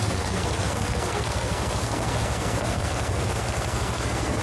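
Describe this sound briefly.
Steady rain hiss over a low steady rumble.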